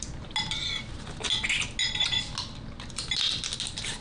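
Metal spoons clinking against ceramic soup bowls: a string of light, irregular clinks, several with a short ring after them.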